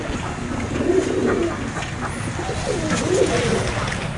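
Domestic fancy pigeons cooing, several low rolling coos one after another.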